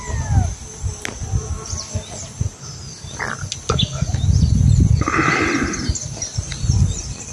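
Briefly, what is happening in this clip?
Outdoor ambience of scattered bird chirps and calls over a steady high insect buzz.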